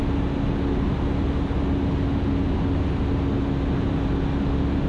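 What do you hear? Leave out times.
Ikarus C42 microlight in flight, heard from inside the cockpit: engine and propeller droning steadily at a constant power setting on final approach, one steady hum over a wash of wind noise.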